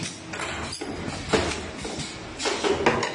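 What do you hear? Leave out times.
Automatic wire ring-forming and butt-welding machine running through its cycle: wire feeding through the rollers.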